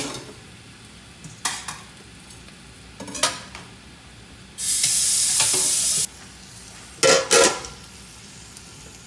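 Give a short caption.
Mushrooms and green peppers frying in a lidded electric skillet, stirred with metal tongs. A few light knocks come first.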